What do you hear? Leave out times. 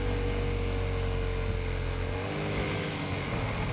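Boat engine running steadily under power with the boat under way, with a rush of wind and water.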